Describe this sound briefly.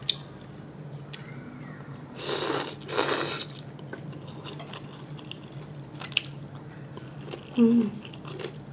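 Metal spoon and wooden chopsticks clicking and scraping against a ceramic bowl of spicy instant noodles while they are eaten, with scattered chewing.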